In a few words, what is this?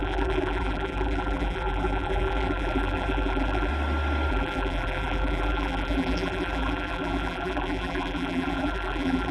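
bulldozer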